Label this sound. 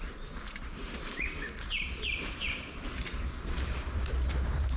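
bird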